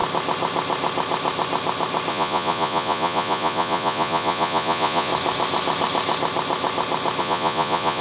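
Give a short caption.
Belt grinder running with a 220-grit belt while a knife edge is sharpened: a steady motor hum with a regular pulse.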